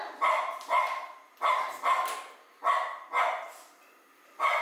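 A dog barking again and again, each bark sharp and quickly fading, with a gap of about a second near the end.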